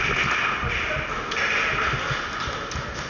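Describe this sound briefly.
Gear rustling and footsteps on a concrete floor as an airsoft player moves.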